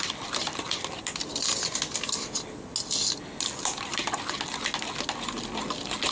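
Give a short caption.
A metal utensil stirring a wet, creamy batter in a stainless steel bowl.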